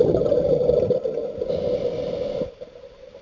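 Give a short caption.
A diver breathing on a closed-circuit rebreather, heard underwater.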